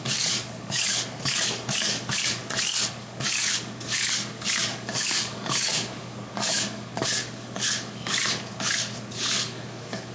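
Sticky lint roller rolled back and forth over a fleece hoodie sleeve in quick strokes, about two a second, to clear lint before heat pressing. The strokes stop near the end.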